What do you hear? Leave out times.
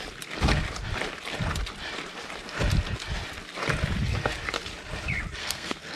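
Mountain bike climbing a loose, wet rocky dirt road: tyres crunching over stones, with many irregular knocks and rattles from the bike as it jolts over the rocks.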